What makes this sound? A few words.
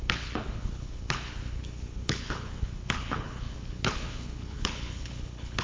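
basketball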